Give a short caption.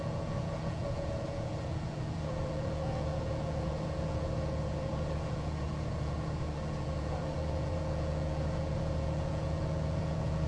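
Mercedes-Benz O405NÜ city bus driving, its engine running with a steady low drone and a high whine that drifts slowly in pitch.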